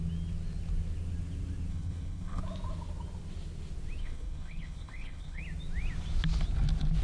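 A distant wild turkey gobbler gobbles faintly about two and a half seconds in, followed by a run of about five short, high bird calls. Near the end come a few sharp knocks and a louder low rumble as the camera is handled and moved, over a steady low rumble of wind.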